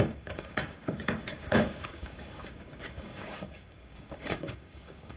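Cardboard box for a mini PC being handled and opened: soft rustling and scraping of cardboard with scattered light clicks, and one sharp tap about one and a half seconds in.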